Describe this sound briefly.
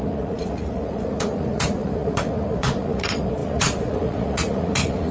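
Hand hammer striking red-hot steel held in tongs on a steel block tool, forging out a punch: runs of sharp, ringing blows with pauses between them. A steady hum runs underneath.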